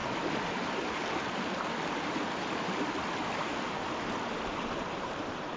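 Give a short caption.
A creek rushing over a shallow rocky run, a steady hiss of running water.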